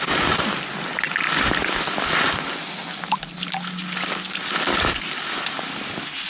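Close rustling and crackling of a winter jacket and gear being handled right against the camera, with many sharp little clicks, as the angler moves to bring a fish up through the ice hole.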